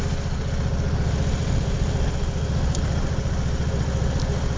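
2014 Harley-Davidson Ultra Classic Limited's V-twin engine running steadily at cruising speed, its low pulsing exhaust mixed with wind noise on the rider's microphone.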